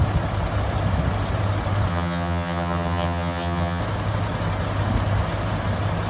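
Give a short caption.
KiHa 183 series diesel railcar's engine running, a steady low drone.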